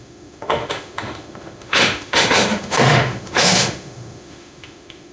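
A wood screw being turned deeper into a wooden window sill with a hand screwdriver, sinking it below the surface for a plug: a series of short, scratchy turns, loudest and closest together in the second half.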